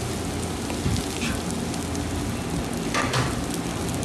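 Food sizzling steadily over a hot charcoal fire, with scattered small crackles: a freshly flipped chuck roast searing on the grill grate beside a cast iron skillet of onions, peppers and mushrooms. A brief louder clack about three seconds in.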